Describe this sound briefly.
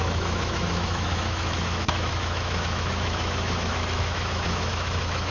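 Cessna 152's four-cylinder Lycoming engine and propeller running steadily, heard from inside the small cabin as the plane taxis.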